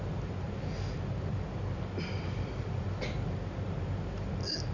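Steady hiss and low hum of an old recording, with a few faint short sounds and one brief, sharp high-pitched sound about four and a half seconds in.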